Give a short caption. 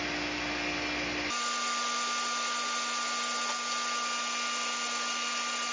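Steady drone of running engine-room machinery around a Sperre XW180 marine air compressor.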